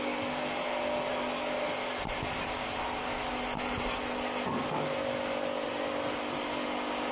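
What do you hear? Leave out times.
A steady electric motor runs, like a vacuum or power-tool motor.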